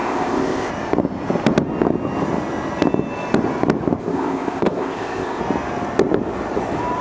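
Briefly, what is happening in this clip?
New Year's fireworks display.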